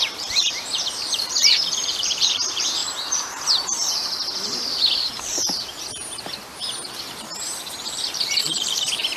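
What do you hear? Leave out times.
Several songbirds chirping and singing continuously: many short, high-pitched whistled notes and trills overlapping.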